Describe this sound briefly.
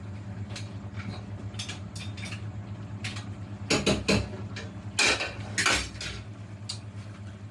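Mussels being stirred in a cooking pot: a utensil scraping and clattering against the pot and the shells in irregular knocks.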